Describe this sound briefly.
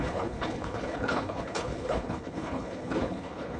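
Hand-worked reaming bench: a reamer turning inside a steel rifle barrel bore, with a continuous metallic scraping and rattling that pauses briefly a few times.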